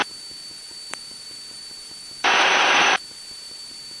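Aircraft intercom or radio audio feed, gated almost to silence between transmissions. A faint click comes just after a second in, and a flat burst of hiss, under a second long, comes about two and a half seconds in, as the open mic or radio briefly passes noise with no words.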